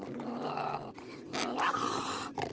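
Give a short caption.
Wild animal calls.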